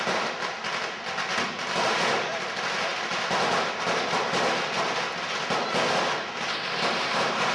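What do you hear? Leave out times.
Many firecrackers going off at once in rapid, overlapping succession, making a dense, unbroken crackle.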